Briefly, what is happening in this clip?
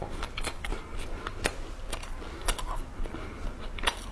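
Close-miked biting and chewing of a puffed-grain sachima bar with pumpkin seeds: irregular crunches and crackles.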